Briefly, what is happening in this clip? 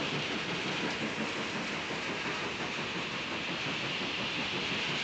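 Stone-crushing plant machinery running: a loud, steady clatter of stone passing through the feeder, jaw crushers and conveyors.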